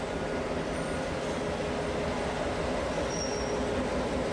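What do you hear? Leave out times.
Diesel-electric locomotive 42103's engine running steadily as the locomotive moves slowly past at close range, with a couple of brief high squeaks.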